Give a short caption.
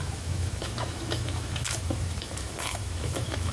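A person chewing and biting food close to the microphone, with sharp crisp bites scattered irregularly through.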